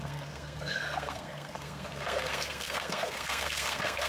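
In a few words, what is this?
water splashing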